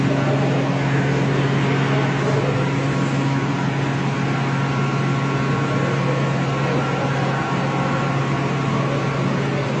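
A steady low mechanical hum with a faint hiss over it, unchanging throughout.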